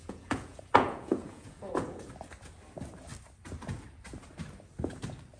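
Hooves of a Friesian/Clydesdale/Gypsy cross draft horse clip-clopping on a concrete barn aisle as he is led at a walk: an irregular run of knocks, the loudest about half a second in.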